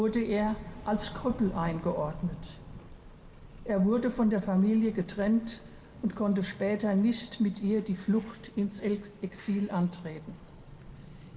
Brass band and speeches in front of the former synagoge to commemorate the progrom in 1938 that expelled the jews from the small town Bad Orb, this year with a reflection on the World War One. Part one.
Recorded with DR-44WL.
Solpl. 2, 63619 Bad Orb, Deutschland